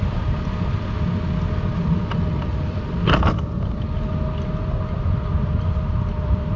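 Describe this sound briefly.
City street ambience with a steady low traffic rumble and a constant mechanical hum.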